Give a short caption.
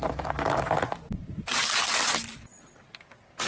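A car tyre rolling onto and crushing a pile of sugar cubes.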